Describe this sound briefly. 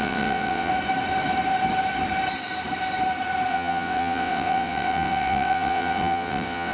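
Eurostar high-speed electric train moving slowly alongside the platform, its electrical equipment giving a steady high-pitched whine over a low rumble.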